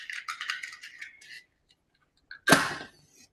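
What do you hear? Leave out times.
A box of matches being slid open and the matches rattling, a quick run of small clicks.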